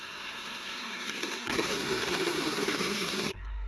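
Electric hand mixer running with its beaters in egg yolks and sugar: a steady motor hum that steps up to a higher, louder speed about halfway through, then cuts off shortly before the end.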